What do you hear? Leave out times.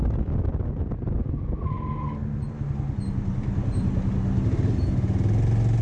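Zontes motorcycle engine running under way, with wind noise on the microphone.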